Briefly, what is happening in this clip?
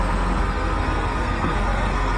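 Heavy-duty rotator wreckers' diesel engines running steadily under load to drive their booms and winches as an overturned cement truck is lifted, with a steady high whine over the low rumble.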